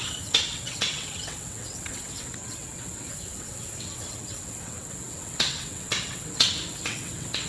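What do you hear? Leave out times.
A steady high-pitched insect drone, with scattered short taps and scuffs of footsteps on a concrete road.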